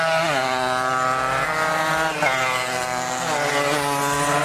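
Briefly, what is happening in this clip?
Small two-stroke Suzuki AX100 racing motorcycles revving hard. The engine pitch climbs and drops back again and again as the bikes are ridden through the corner.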